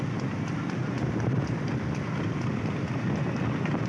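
Steady rumble of vehicle engine and wind noise, with the quick, regular clip-clop of a trotting horse's hooves on the road.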